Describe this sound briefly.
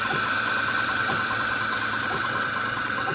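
Antique belt-driven line-shaft transmission running steadily, flat belts turning over cast-iron pulleys: a constant high whine over a low hum, with a regular light ticking.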